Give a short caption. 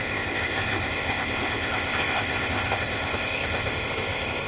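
Electric coffee grinder grinding a dose of coffee beans.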